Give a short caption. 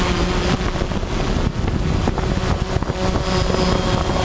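DJI Phantom quadcopter's electric motors and propellers buzzing steadily in flight, heard close up from the camera on board, with several whining tones over a dense low hum.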